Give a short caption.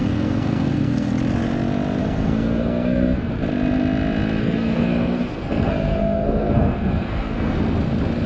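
Dirt bike engines running at idle.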